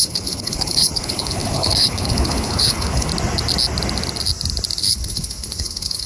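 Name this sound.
insects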